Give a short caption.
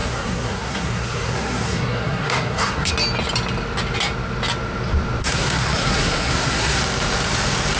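Electric arc (stick) welding crackling and sputtering steadily over a steady hum.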